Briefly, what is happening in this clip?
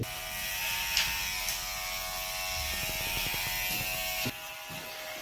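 Electric hair clippers running with a steady buzz.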